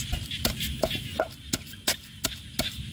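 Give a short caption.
Wooden pestle pounding chilies, garlic, lime and salt in a wooden mortar.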